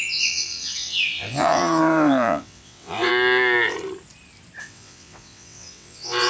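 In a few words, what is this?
cattle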